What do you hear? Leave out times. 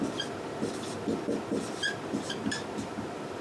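Dry-erase marker writing on a whiteboard: a quick series of short strokes, several of them squeaking.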